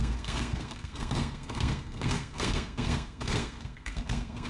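Thin plastic packaging bag crinkling and rustling in irregular sharp crackles as it is handled and pulled open.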